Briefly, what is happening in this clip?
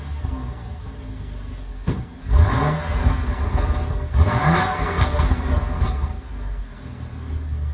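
BMW F30 335 xDrive's turbocharged straight-six through an Armytrix valvetronic exhaust, stationary.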